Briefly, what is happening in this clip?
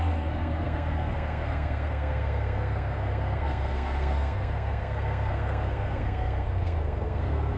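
Honda Monkey's single-cylinder four-stroke engine running under way at a steady cruise.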